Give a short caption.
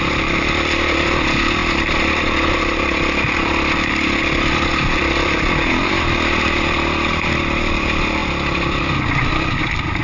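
Dirt bike engine running under load on an uphill trail climb, its pitch rising and falling with the throttle.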